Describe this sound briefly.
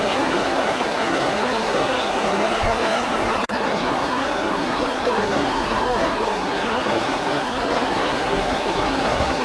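Shallow river water running fast over a stony riffle, a steady rush close to the microphone.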